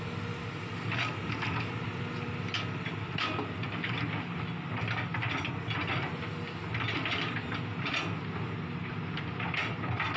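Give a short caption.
Hitachi hydraulic excavator's diesel engine running steadily under load, with the steel bucket scraping and crunching through rocky soil in an irregular run of clatters.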